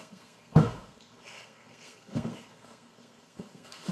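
Two short, dull thumps about a second and a half apart, with quiet room sound between them.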